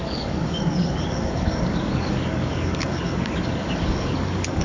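Rural outdoor ambience: birds chirping briefly near the start, a steady run of quick high-pitched calls from a bird or insect, a few sharp clicks, and a low steady hum underneath.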